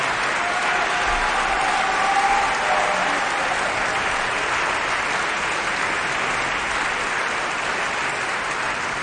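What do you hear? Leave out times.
A theatre audience applauding, steady and sustained, with a few faint voices in the crowd.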